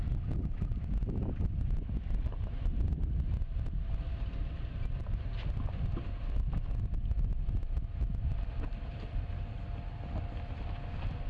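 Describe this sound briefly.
4x4 SUV engines, a Jeep Cherokee and a Land Rover Discovery, running at low speed as they crawl over a rocky trail, under heavy wind buffeting the microphone.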